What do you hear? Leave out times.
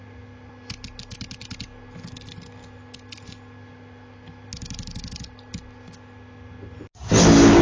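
Computer keyboard typing, quick runs of key clicks over a steady hum.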